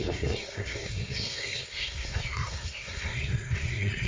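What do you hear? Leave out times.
Small birds chirping faintly and repeatedly, with a few short rising-and-falling calls, over a low, uneven rumble on the microphone.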